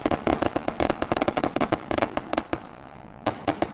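A string of firecrackers tied beneath a rising hot-air balloon going off in a fast, irregular crackle of sharp pops, several a second, with a short lull about three seconds in.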